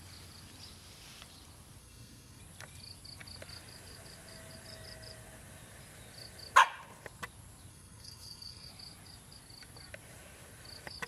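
A dog barks once, a single short, sharp bark about six and a half seconds in. Runs of rapid, high-pitched chirps sound faintly in the background.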